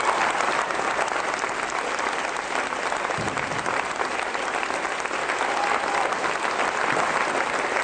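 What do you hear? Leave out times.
Large audience applauding steadily.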